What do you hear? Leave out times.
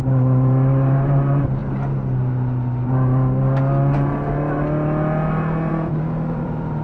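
Škoda 130 rally car's four-cylinder engine, heard from inside the cabin, being driven hard on a stage.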